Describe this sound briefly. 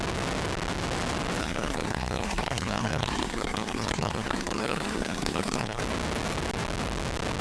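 Skip Barber race car engine running hard under a heavy rush of noise, its pitch rising and falling several times with throttle and gear changes; the recording is overloaded at full level.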